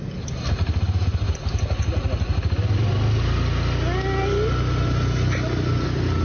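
Small motor scooter engine running close by, its low rumble pulsing at first and then growing steadier and louder as the scooter pulls away.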